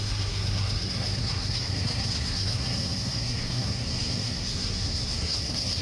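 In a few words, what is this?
diesel locomotive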